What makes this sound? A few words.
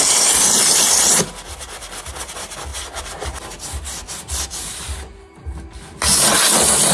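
steam cleaner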